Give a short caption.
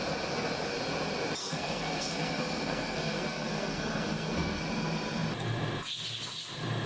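Steady factory machinery noise, a low hum under a hiss, with a few faint ticks. The sound changes abruptly a few times.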